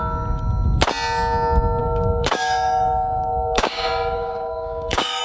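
Four shots from a Ruger LCR X revolver, about a second and a half apart. Each is followed by a struck steel target plate ringing with several clear tones for a second or more, the sign of a hit. Ringing from a shot just before carries in at the start.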